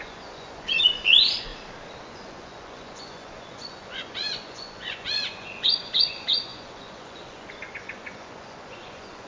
Lithuania, birds at the villa
they are everywhere...
14 May 2011, 15:00